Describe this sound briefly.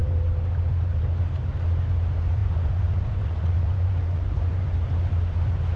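A pontoon boat's motor running with a steady low rumble, with an even hiss of water and wind over it.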